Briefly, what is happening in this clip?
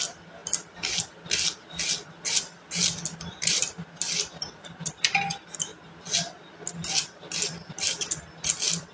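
Onion being sliced on a boti, the fixed upright curved blade.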